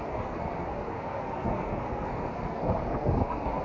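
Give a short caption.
Rushing river rapids, with wind buffeting the microphone.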